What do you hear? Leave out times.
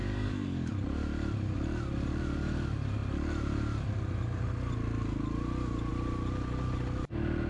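Yamaha TT-R125 dirt bike's single-cylinder four-stroke engine running steadily under way on a dirt track, heard up close from the rider's seat.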